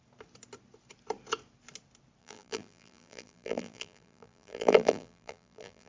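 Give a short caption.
A screwdriver clicking, tapping and scraping against metal spring clips and the outboard's metal cover pan. It makes irregular sharp clicks and knocks, some in short flurries, as the clip legs are pushed in and the rusted clips resist.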